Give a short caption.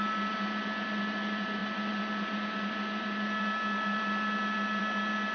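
News helicopter cabin drone carried over the broadcast audio feed: a steady hum with hiss and several steady higher tones, unchanging throughout.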